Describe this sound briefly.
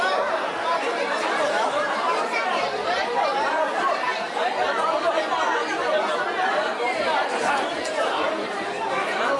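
Crowd chatter: many people talking over one another at once, a steady hubbub filling a crowded room.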